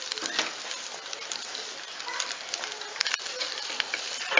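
Raw prawns sizzling in a hot pot, with a steady hiss and many small pops and crackles.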